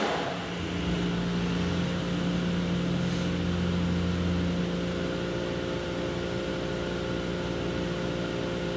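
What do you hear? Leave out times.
Jeep 4.6 litre stroker inline-six running on an engine dynamometer.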